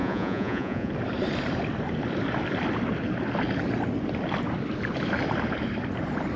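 Steady outdoor hiss of wind on the microphone and water at the shoreline.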